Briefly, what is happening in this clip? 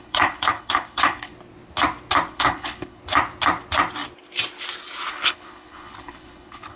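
Chef's knife slicing a scallion into thin rounds on a wooden cutting board.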